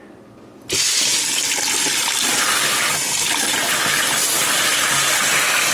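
Kohler semiprofessional pull-down kitchen faucet turned on about half a second in, its spray-mode streams hissing steadily onto a stainless steel sink basin and bottom grid, then shut off abruptly.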